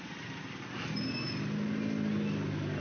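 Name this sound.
truck engine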